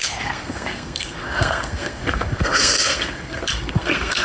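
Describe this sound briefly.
Close-up eating sounds.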